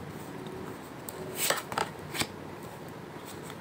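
Tarot cards being drawn from a hand-held deck: three short papery card rustles about one and a half seconds in, as a card is slid off and laid on the table.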